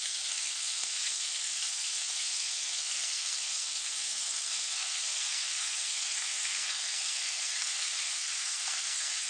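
Flour-dusted smelts frying in hot vegetable oil, a steady sizzling hiss.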